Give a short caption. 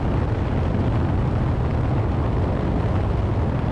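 Steady low rumble of wind and engine noise from a light airplane in flight, heard through a camera mounted on the outside of the aircraft.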